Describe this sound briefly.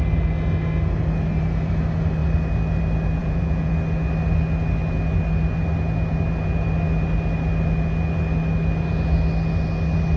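City bus heard from inside while riding.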